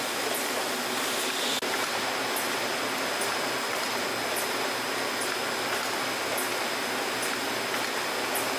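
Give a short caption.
Stelron conveyor walking beam assembly chassis running.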